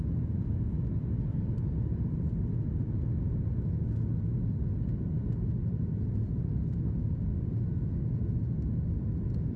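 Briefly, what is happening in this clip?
Cabin noise of a Boeing 737 MAX 8 climbing out just after takeoff. Its CFM LEAP-1B turbofans at climb thrust and the rushing air give a steady, deep rumble.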